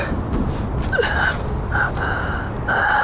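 A man panting hard, about five or six heavy open-mouthed breaths in and out, out of breath from exertion. A shouted word starts right at the end.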